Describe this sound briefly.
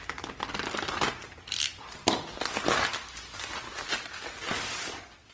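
Crinkling and rustling of a plastic bubble mailer as it is slit open with a utility knife and a cardboard package is slid out of it, with irregular sharp crackles and scrapes.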